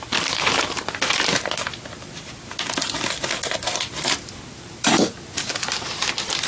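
Clear plastic poly bag crinkling in bursts as it is handled and opened, with one short, louder burst about five seconds in.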